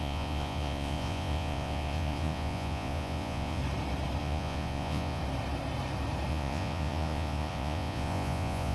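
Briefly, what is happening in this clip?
John Deere combine harvester running steadily while cutting paddy, its engine and machinery making a continuous drone.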